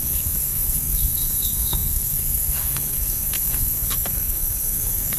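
Outdoor ambience on open water: a steady low rumble, a small bird chirping four quick notes about a second in, and a few sharp clicks a little after the middle.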